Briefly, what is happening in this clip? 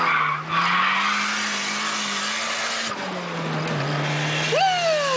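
Turbocharged Nissan 240SX four-cylinder KA engine heard from inside the cabin, its revs rising and falling over and over through a drift, with tyre squeal.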